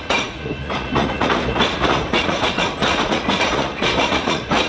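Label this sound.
train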